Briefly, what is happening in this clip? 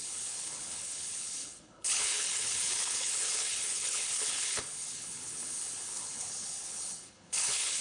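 A 105-amp Hypertherm plasma cutter on a CNC table cutting metal plate: the loud, steady hiss of the plasma arc.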